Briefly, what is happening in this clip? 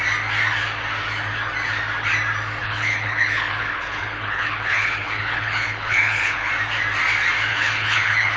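Budgerigars chattering and squawking without pause, many calls overlapping, over a steady low hum.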